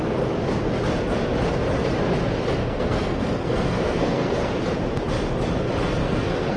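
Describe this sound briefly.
New York City subway train running close by along an elevated station platform.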